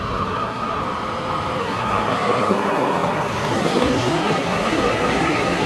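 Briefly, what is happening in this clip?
E7 series Shinkansen train pulling in slowly, its running noise growing steadily louder as it nears.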